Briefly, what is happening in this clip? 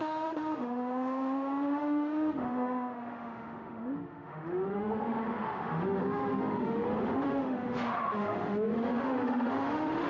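Lamborghini Huracán LP610-4's mid-mounted V10 revving up and down again and again as the car powerslides, with tyres squealing and skidding.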